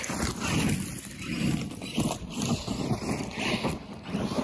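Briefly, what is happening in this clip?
Arrma Senton 3S 4x4 BLX RC short course truck racing on a dirt track: its brushless motor whines up and down in pitch as it accelerates and slows, with tyres scrabbling and spraying dirt.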